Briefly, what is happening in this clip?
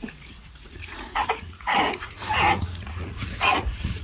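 Australian kelpie bitch licking her young puppy: faint, irregular wet licking and smacking sounds.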